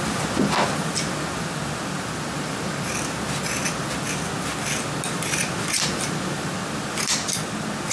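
Large sharp scissors snipping through a gathered bunch of tulle ribbon ends to trim them even. The cuts are quiet, short and irregular, some in quick pairs, with pauses between them.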